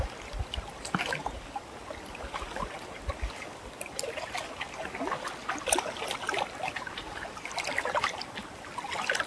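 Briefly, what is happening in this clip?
Small lake waves lapping and splashing softly, an irregular scatter of faint wet ticks and splashes.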